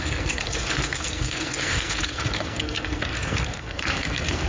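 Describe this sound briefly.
Keys jangling and rattling in irregular clinks while being carried on the move.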